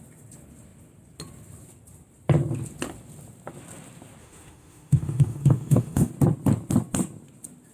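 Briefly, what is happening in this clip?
A hand-held stone knocking on roasted cashew nuts set on the rim of a jar, cracking their charred shells.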